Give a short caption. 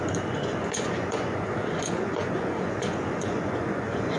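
Scattered light clicks and ticks, about ten of them at uneven intervals, from hands twisting a thin beading wire around a pearl bead.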